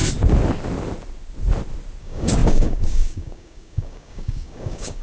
Blankets on off bed
windy thump of blankets hitting a bed